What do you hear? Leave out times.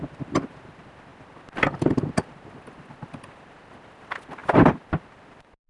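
Steel bar clamps and wooden pieces being handled on a wooden workbench during a glue-up: irregular clacks, knocks and scrapes as clamps are slid into place and tightened.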